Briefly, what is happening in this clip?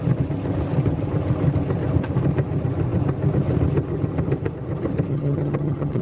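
Motor-driven meat grinder running steadily as it grinds crisp snack chips to crumbs.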